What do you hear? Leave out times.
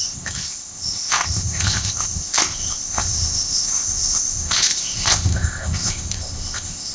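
Crickets in the forest keep up a steady high-pitched trill.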